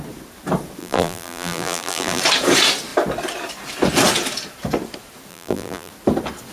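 Footsteps on a wooden floor, a knock about every half second, with a sports bag rustling as it is picked up in the middle and set down on a bed a little past three and a half seconds in.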